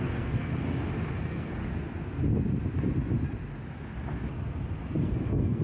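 Wind buffeting the microphone of a handheld phone: a loud, uneven low rumble that swells about two and a half seconds in and again near the end, over the hum of street traffic.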